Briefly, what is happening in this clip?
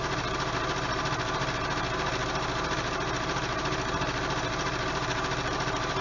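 Electric domestic sewing machine stitching a seam at a steady speed through layered fabric.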